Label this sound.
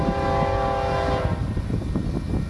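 train horn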